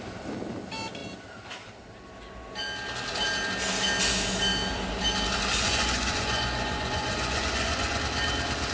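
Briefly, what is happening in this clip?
The 16-cylinder EMD 567 prime mover of a CN GP9RM diesel locomotive powering up as the locomotive moves its train.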